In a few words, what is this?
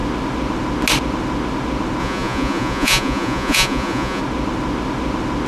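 click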